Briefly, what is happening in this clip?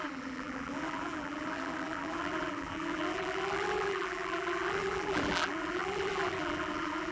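Brushless motors and propellers of a ZMR 250 racing quadcopter, heard up close from its onboard camera, whining steadily with the pitch rising and falling as the throttle changes.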